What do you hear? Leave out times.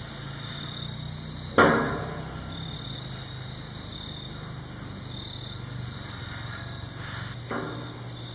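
Insects chirping in a steady, evenly repeating pattern, broken by three sharp knocks that ring out briefly.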